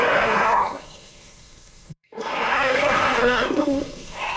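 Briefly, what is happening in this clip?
Elephant trumpeting: long, loud calls that bend up and down in pitch.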